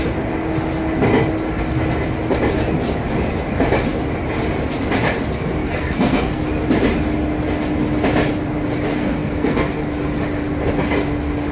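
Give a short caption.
Joshin Electric Railway train running along the Joshin Line.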